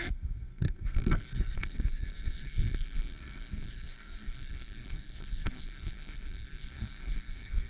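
A fly reel's click-and-pawl drag ratcheting as line runs off or is wound in: a steady run of fine clicks, with one sharper click a little past halfway.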